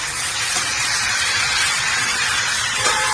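Round potato slices sizzling in hot oil in a frying pan on the stove, a steady hiss as they are stirred with a spoon.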